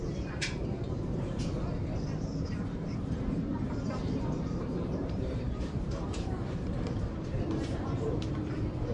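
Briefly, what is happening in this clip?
Outdoor street ambience: people's voices in the background over a steady low rumble.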